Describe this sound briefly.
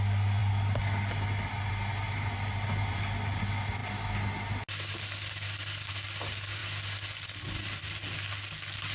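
Broccoli, carrots and minced meat sizzling in a frying pan while being stirred with a plastic spatula, with a steady low hum underneath.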